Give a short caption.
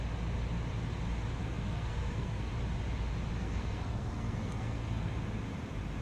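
Single-engine training airplane heard from inside the cockpit: a steady engine drone under airflow noise, with the throttle pulled back for a power-off stall.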